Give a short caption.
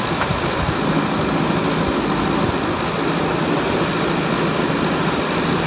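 JCB 3DX backhoe loader's diesel engine running steadily under load while the backhoe arm digs.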